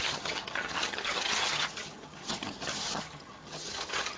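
Paper sheets rustling and crackling as they are handled and slid across a table, with a run of irregular crinkles and soft taps.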